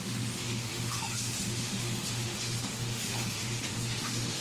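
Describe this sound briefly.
Reef aquarium water circulation: a steady trickling, bubbling splash of moving water with scattered small pops, over a constant low electrical hum.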